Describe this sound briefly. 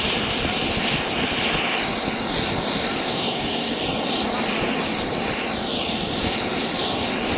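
Bell Boeing V-22 Osprey turbines running on the ground: a steady whine with a thin high tone over an even rushing noise, unchanged throughout.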